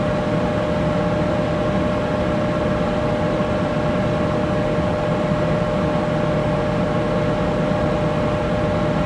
вулиця Поштова, Костянтинівка, Донецька область, Украина - Звуки работы кондитерской фабрики КОНТИ
Вечерняя улица, вторая смена на Конти, работа фабрики